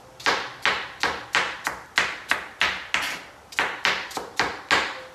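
Kitchen knife chopping soft zucchini flesh and seeds on a cutting board, a steady run of sharp strikes about three a second.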